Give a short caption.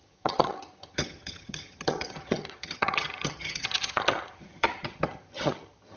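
Irregular metal clicks, clinks and scrapes as small nuts, washers and bolts are handled and set down on a wooden bench, and an aluminium connector block slides and seats onto steel parallel-clamp rails to join two short clamps into one long clamp.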